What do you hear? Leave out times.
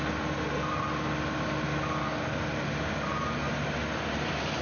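Maxxi Bimo 102L crawler combine harvester's engine running steadily as it climbs loading ramps onto a truck.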